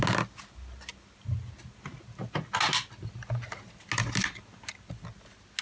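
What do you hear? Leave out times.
Small clicks, taps and scrapes of hands and metal tweezers working on the opened case and circuit board of a Sony WM-FX811 cassette Walkman.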